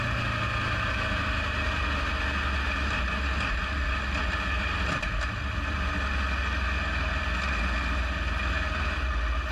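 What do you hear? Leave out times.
The Aprilia RSV4 V4 engine of a Wolf Thunder GB08 race prototype, heard from the cockpit: it revs up briefly.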